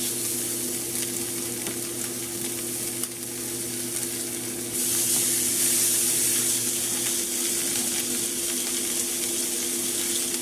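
Seasoned tilapia fillets sizzling as they are laid into a hot non-stick skillet lightly sprayed with olive oil. The sizzle starts as the first fillet goes in and gets louder about four and a half seconds in as the second fillet is added, over a steady low hum.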